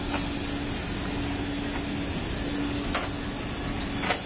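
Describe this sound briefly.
Ship's machinery running: a loud, steady hiss and rumble studded with irregular sharp ticks and knocks.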